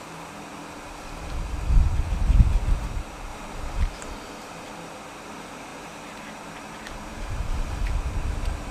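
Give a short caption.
Steady hum and hiss of a fan or air conditioning in a small room.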